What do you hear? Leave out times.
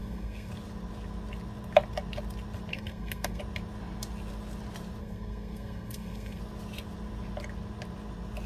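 Spatula stirring a thick cream face mask in a glass measuring jug.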